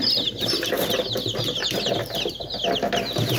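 A group of newly hatched chicks peeping continuously. Many short, high calls fall in pitch and overlap, several each second.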